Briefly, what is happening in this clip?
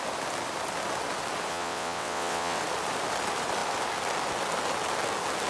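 Heavy thunderstorm rain pouring down steadily, a dense even hiss of rain on the surfaces around.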